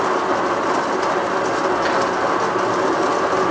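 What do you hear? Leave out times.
Built-in stainless steel burr grinder of a Wirsh Home Barista Pro espresso machine grinding coffee beans into a portafilter, running steadily. It is grinding a timed single-shot dose.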